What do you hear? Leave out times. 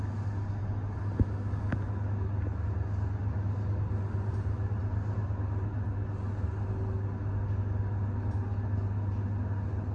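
Fujitec ZEXIA traction lift car travelling in its shaft at 60 m/min, heard from inside the car: a steady low hum and rumble with faint steady tones, and a couple of small clicks.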